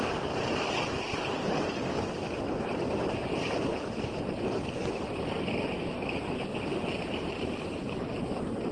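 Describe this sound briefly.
Skis sliding and scraping over packed snow, with wind rushing across the microphone during the descent.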